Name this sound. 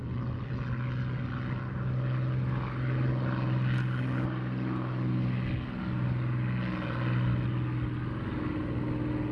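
propeller aircraft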